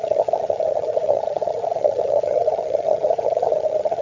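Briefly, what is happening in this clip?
Steady, muffled midrange rushing noise, unchanging throughout: ambient water sound picked up by an underwater camera.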